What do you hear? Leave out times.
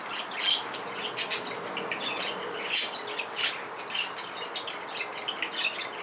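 Birds chirping in short, scattered calls over a steady background hiss.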